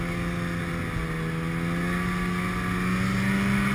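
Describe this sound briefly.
Snowmobile engine running at riding speed, its pitch wavering a little up and down, over a steady hiss of wind and track noise.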